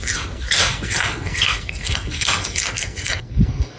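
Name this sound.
dog chewing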